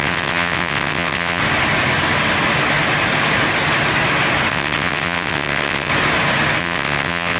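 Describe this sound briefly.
Utility bucket truck's engine running steadily while the boom is raised: a loud, even, low drone that does not change.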